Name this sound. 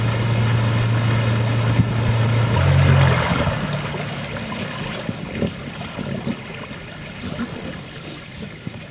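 outboard motor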